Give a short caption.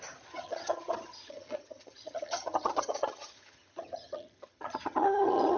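Gamecock roosters clucking and calling off and on, some calls longer and louder than others.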